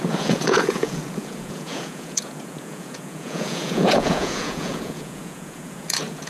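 Fishing tackle being handled while an ant fly is rigged on a drop-shot leader: four sharp clicks spread apart, with a brief rustle about three and a half seconds in.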